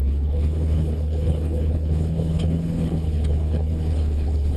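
Land Rover Discovery 1's 300Tdi 2.5-litre four-cylinder turbo-diesel running steadily as the vehicle drives along a forest dirt track, heard from inside the cabin as a low drone.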